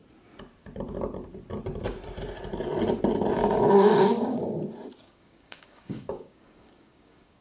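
A hand-forged swan neck gouge pushed by hand through wood, lifting a shaving in one long scraping cut of about four seconds that grows louder toward its end. A few light taps follow.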